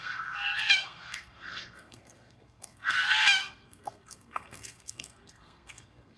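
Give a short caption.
Wet squelching and slapping of live catfish writhing on soft mud as they are grabbed by hand, in irregular bursts.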